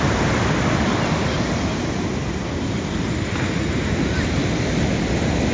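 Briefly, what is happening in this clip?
Ocean surf breaking and washing up the shore: a steady rushing roar of waves that keeps on without a break.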